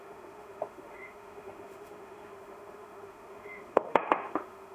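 Utensils knocking on a metal saucepan while flour is tipped in and stirred for choux dough: a quick run of five or six sharp clicks about four seconds in, after a single faint tick, over a steady low hum.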